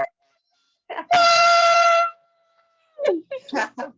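A man's loud vocal warm-up over a video call: one held note about a second long, flat in pitch, so loud it sounds harsh like a horn. Laughter follows near the end.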